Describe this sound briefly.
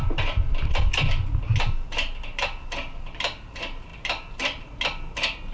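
Metal parts of a K-series RSX-S manual transmission clinking and knocking as the gearbox is taken apart, with irregular sharp taps throughout.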